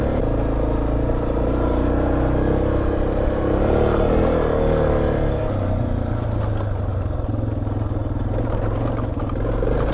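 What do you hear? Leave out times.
Suzuki DR650's single-cylinder engine running under way on a dirt trail, the revs rising and falling as the throttle opens and closes.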